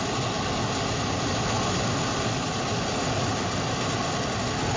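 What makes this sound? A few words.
balloon burner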